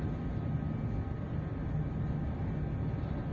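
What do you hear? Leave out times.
Steady, unchanging rumble of a bulk carrier under way at sea: a low machinery hum under a noisy rush of wind and water.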